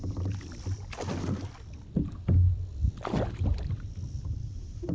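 A hooked bass splashing at the water's surface beside a kayak, in two bursts of splashing about a second in and about three seconds in, with a few sharp knocks in between and near the end as the fish is landed.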